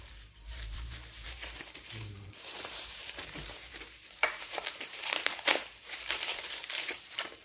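Bubble wrap crinkling and rustling as hands work it off a telescopic landing-net handle to unwrap it, with a few sharper cracks in the second half.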